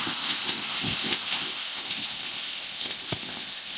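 Diced beef entrecote sizzling steadily as it sears in hot oil in a pan, with a few light clicks from the pan.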